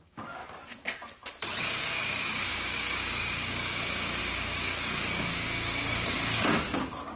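Cordless drill driving a hole saw through a plastic cup holder console: a steady whirring cut that starts about one and a half seconds in and runs for about five seconds, ending with a sharp knock as the drill stops.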